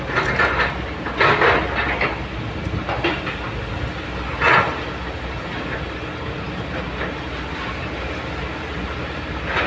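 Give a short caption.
Kobelco crawler excavator's diesel engine running steadily under digging load.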